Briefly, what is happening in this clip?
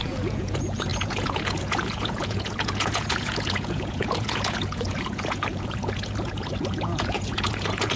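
Pond fish splashing and thrashing at the water's surface as they crowd and jostle to suck from a feeding bottle: irregular splashes and slaps of water, with a steady low hum underneath.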